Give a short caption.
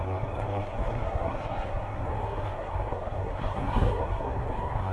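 Motorcycle engine running steadily as the bike is ridden, a constant low rumble with a few faint knocks from the rough track.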